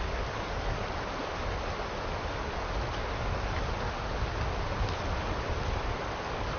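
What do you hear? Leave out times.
The Uda River rushing over a shallow, stony bed in rapids: a steady hiss of flowing water.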